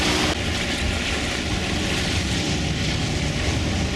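A sailboat's inboard engine drones steadily as the boat motors through choppy water, with wind and waves over it. About half a second in, the wind and water noise changes suddenly.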